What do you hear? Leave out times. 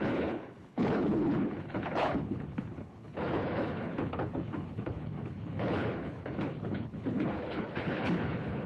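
Staged battle gunfire on an old film soundtrack: many shots in quick, irregular succession over a heavy rumbling din.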